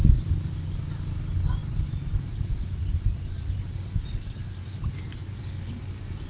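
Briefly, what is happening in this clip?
Birds chirping: scattered short, high calls over a steady low outdoor rumble.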